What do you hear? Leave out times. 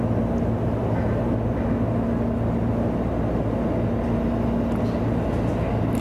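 JR East E233 series electric train heard from the cab as it runs slowly along the track: a steady rumble with a constant low hum and a few faint clicks.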